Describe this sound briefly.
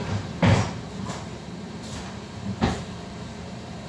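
Kitchen handling noise.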